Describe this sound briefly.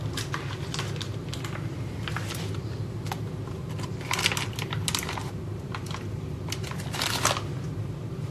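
Plastic packaging of raw chicken breasts crinkling and tearing as it is cut open.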